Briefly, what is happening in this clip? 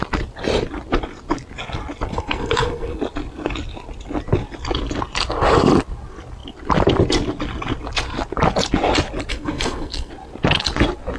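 A person chewing and biting into steamed buns (baozi) in chili oil, with many short, irregular clicking mouth sounds.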